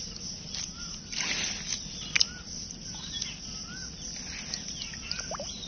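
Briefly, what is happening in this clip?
Insects chirring steadily at a high pitch, with a few short sharp clicks scattered through.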